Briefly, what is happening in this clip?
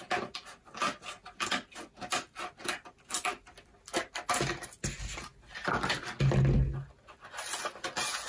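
Scissors snipping and stiff plastic blister packaging crackling as a pack of HO-scale model railroad track is cut open, with many short clicks and rustles.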